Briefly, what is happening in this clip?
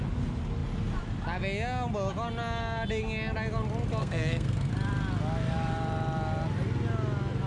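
A woman speaking over close street traffic, with a steady low hum of motorbike engines running throughout.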